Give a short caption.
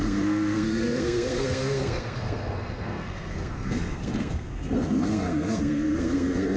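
Two-stroke dirt bike engine under hard riding, revving up and falling back again and again as the throttle is opened and shut on a motocross track.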